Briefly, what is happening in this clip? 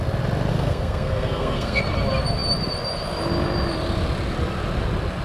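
Steady heavy vehicle rumble.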